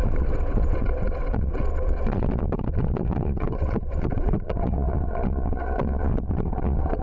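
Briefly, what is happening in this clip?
Wind buffeting the microphone of a camera riding on a moving bicycle, a loud steady rumble, with frequent clicks and knocks from the camera and bike jolting over the sidewalk.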